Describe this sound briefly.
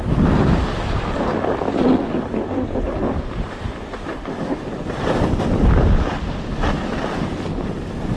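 Skis scraping and hissing over snow through a run of turns.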